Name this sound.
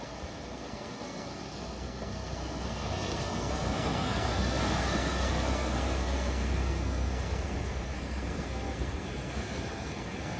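waves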